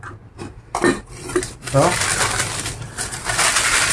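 Sheet of baking paper rustling and crinkling as it is lifted from the table, starting about two seconds in. A sharp tap comes about a second in.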